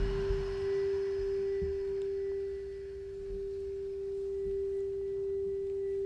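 Quartz crystal singing bowl sung with a wand at its rim, holding one pure, steady tone with a faint higher overtone.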